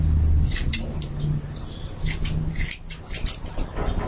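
Scissors snipping through a thick ponytail of hair in a series of short, crisp cuts. There are a few about a second in and a quicker run between about two and three and a half seconds in.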